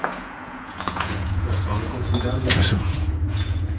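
Low rumbling handling noise from a handheld camera being carried and swung about, with a couple of sharp knocks early on and a brief voice near the end.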